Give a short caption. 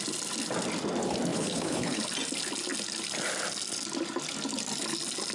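Kitchen sink tap running steadily, with a few short clinks and knocks of dishes being handled.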